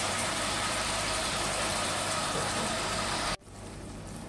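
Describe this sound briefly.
Rabbit pieces frying in a hot pan, with soy sauce poured in.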